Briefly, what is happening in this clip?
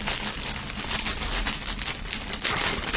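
A thin clear plastic bag around a folded T-shirt crinkling and rustling as hands grip it, work the opening and pull it apart, in irregular crackly bursts with brief lulls.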